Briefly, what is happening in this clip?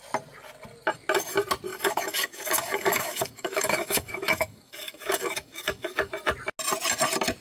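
Kitchenware clattering.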